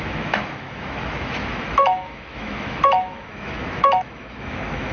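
Sharp metallic clinks from the hand-operated apron controls of a heavy-duty face lathe, about a second apart. Each of the louder clinks is followed by a short ringing tone. A steady background noise runs under them.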